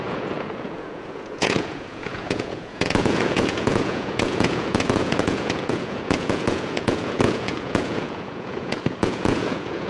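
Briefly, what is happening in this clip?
Fireworks display.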